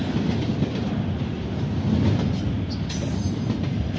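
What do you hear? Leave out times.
Double-stack container train's well cars rolling past at close range: a steady rumble of steel wheels on rail that swells and eases as the cars go by.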